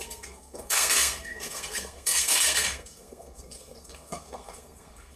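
Metal ladle scraping and clinking against a stainless steel pot while stirring a thick soup: two loud scrapes about a second and a half apart, with lighter clinks around them.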